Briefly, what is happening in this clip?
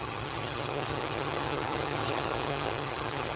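Diesel railcars idling at a station platform: a steady engine rumble with a low hum.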